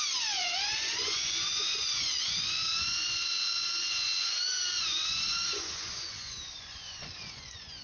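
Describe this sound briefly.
Handheld electric drill spinning a stiff nylon abrasive (Nylox) brush against carbon deposits in an aluminum VW cylinder head's combustion chamber.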